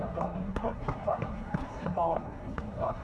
sunday afternoon football match
Berlin, Germany, 20 February 2011